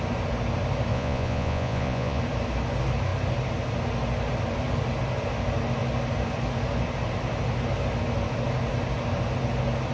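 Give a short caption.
Steady mechanical hum with a low drone underneath, unchanging throughout.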